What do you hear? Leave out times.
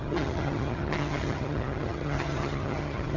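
R62 subway train pulling into the station.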